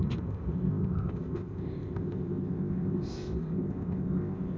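A steady low engine hum, holding one even pitch, with a few faint clicks in the first two seconds and a short hiss a little past the middle.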